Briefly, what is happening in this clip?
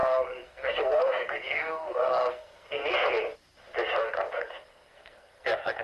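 Speech heard over a telephone line, thin-sounding and cut off in the low range.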